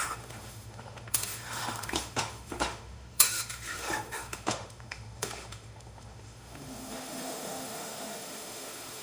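A spatula scraping and knocking against an aluminium kadhai while it stirs a thin, watery jackfruit curry, with irregular clatters for about seven seconds. After that a faint steady hum is left.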